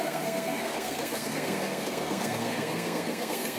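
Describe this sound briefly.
Ranchi Rajdhani Express coaches passing at speed close by: a loud, steady rush of wheels running on the rails.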